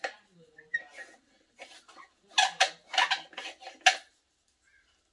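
A metal gas-mask filter canister is being screwed onto the threaded port of a GM38 gas mask. It makes a series of scraping, clicking knocks that stop about four seconds in.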